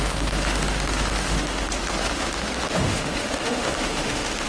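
Rain falling, a dense patter of small drops. A low steady rumble fades out in the first couple of seconds, and there is one soft thump about three seconds in.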